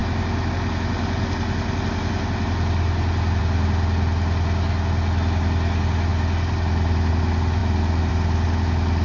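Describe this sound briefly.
Diesel engine of an ACE hydraulic mobile crane running steadily under load while it lifts an overturned truck.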